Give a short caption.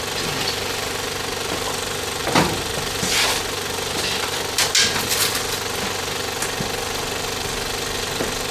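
Film projector running in a projection booth with a steady mechanical hum, with a few sharp clicks and knocks from a metal film reel being handled.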